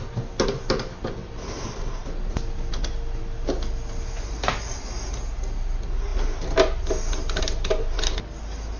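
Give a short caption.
Irregular small clicks, taps and clatter of hand tools being handled and picked out of a cup of tools.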